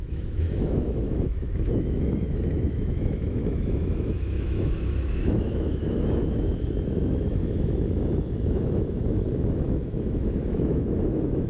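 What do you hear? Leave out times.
Wind rumbling on the microphone of a camera riding on a motorcycle, with the motorcycle's engine running underneath.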